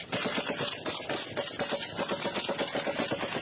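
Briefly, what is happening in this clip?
Sustained automatic gunfire fired close by, rapid shots in two long bursts.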